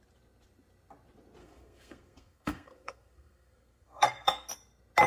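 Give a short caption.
Eggs knocked against the rim of a white ceramic bowl to crack them.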